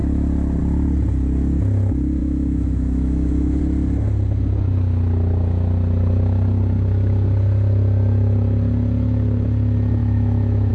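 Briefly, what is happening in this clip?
2019 CF Moto 450L ATV's single-cylinder engine running as the quad is ridden along.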